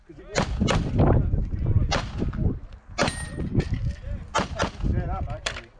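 Pistol shots fired during a practical-shooting stage, about seven sharp cracks in quick pairs and singles. There is a close pair about half a second in, single shots near two and three seconds, another pair just before five seconds, and a last shot near the end.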